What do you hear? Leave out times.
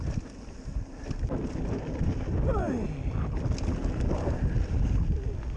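Wind buffeting the camera microphone and mountain-bike tyres rumbling and rattling over a dirt trail on a fast descent.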